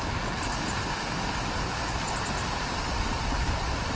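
Steady rushing and splashing of a lake aerator churning the water, an even, unbroken noise.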